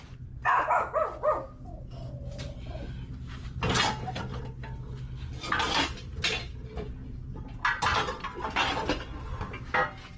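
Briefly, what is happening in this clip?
Small pet dogs barking again and again in short bursts, over a steady low hum.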